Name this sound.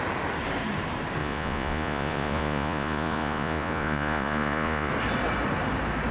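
church bell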